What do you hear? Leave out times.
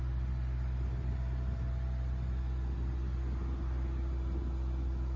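Heavy machine's engine running at a steady speed, a deep even drone.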